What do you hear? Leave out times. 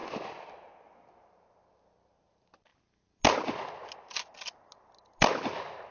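Six blasts from a Winchester SXP 12-gauge pump-action shotgun with an 18-inch barrel.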